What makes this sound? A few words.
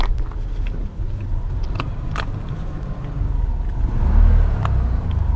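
pouring powder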